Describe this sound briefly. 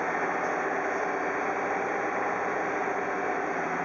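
Menarini 201/2 NU city bus heard from inside the passenger cabin while driving: steady engine drone and road noise with a low, even hum.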